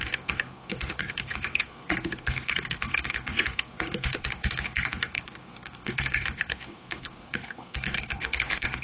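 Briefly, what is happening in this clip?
Typing on a Keychron K3 low-profile mechanical keyboard with low-profile optical white switches, set on a bare desk.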